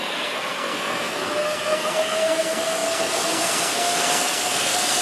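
Keihan 7000 series electric train running past close by along the platform: steady rolling rail noise with a high, steady whine in it.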